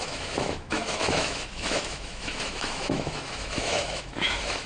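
Clear plastic wrapping crinkling and rustling as a stainless steel pot is handled and lifted out of its box, with a few light knocks.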